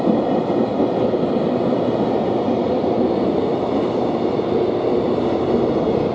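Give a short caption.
Container freight train of flat wagons running past at speed: a steady, loud rumble and rattle of wagon wheels clattering over the rail joints.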